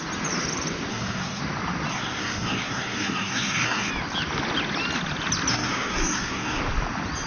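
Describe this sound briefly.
Outdoor ambience of many small animals calling in short, arched chirps over a steady background hiss.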